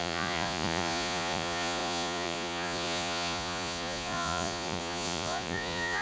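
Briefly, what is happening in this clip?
Boeing 747 jet engines running at low power as the airliner taxis.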